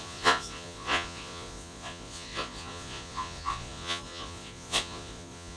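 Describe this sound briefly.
Metal spoon clicking and scraping against a plastic bowl in quick, irregular taps while stirring glue and contact lens solution into slime. The mixture is thickening but has not yet come away from the sides of the bowl.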